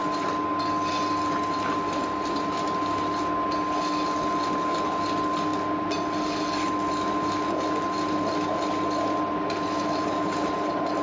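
Wire whisk beating thick chocolate cake batter in a ceramic bowl, over a steady mechanical hum with two held tones.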